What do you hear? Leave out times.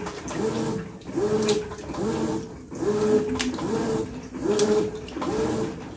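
A Brastemp BWK14 14 kg top-load washing machine agitating a load of towels.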